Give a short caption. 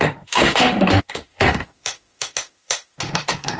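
Clear plastic blister packaging being pulled off a cardboard backing card and handled: irregular crackling, tearing and scraping, with knocks as the plastic action figures are taken out.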